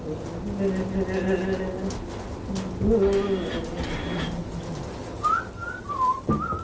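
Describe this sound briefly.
A person singing a slow tune with long held notes over a steady hiss.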